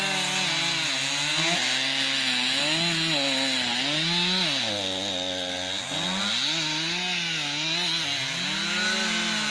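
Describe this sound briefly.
Two gas chainsaws running at once, cutting into thick river ice.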